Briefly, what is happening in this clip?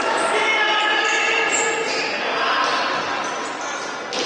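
Futsal being played in a sports hall: players shouting.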